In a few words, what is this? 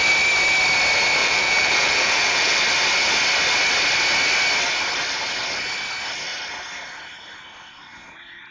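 chainsaw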